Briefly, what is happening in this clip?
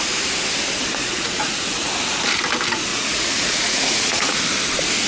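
Steady rush of flowing creek water.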